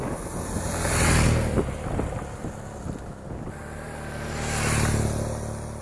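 BMW R1200 GS Adventure's flat-twin boxer engine as the motorcycle rides past on a gravel trail twice, loudest about one and a half seconds in and again about five seconds in, with the hiss of its tyres on the loose gravel rising at each pass.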